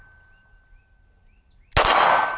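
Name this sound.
pistol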